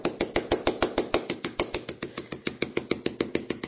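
Rapid, even tapping of an ink pad against a stamp to ink it, about eight light knocks a second.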